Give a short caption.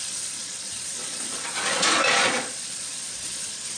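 Kitchen dish noise.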